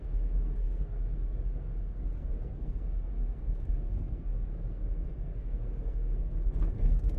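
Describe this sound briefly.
A 1-ton truck driving on the expressway: steady low engine and road rumble, with a few short knocks from bumps in the road.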